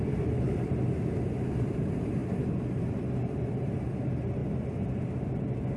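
Steady drone inside a Chevrolet Silverado pickup's cab cruising at highway speed: a constant low engine hum under tyre and wind noise.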